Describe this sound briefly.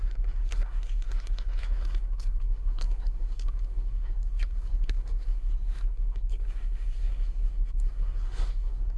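Close-miked chewing and crunching of a foil-wrapped burger, with the foil wrapper crinkling, over a steady low hum in a car's cabin.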